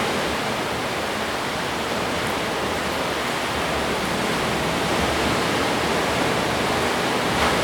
Lüdao Township, Taitung County - Next to a large cliff
Next to a large cliff, sound of the waves, Traffic Sound
Zoom H2n MS +XY
Taitung County, Taiwan, October 2014